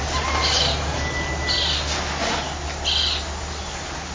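A bird giving three short high calls about a second apart, over a steady low hum and hiss.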